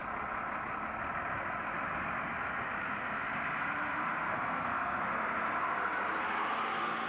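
A single-decker bus's engine running as the bus pulls forward and turns toward the listener. It is a steady, loud sound that swells slightly, then eases near the end.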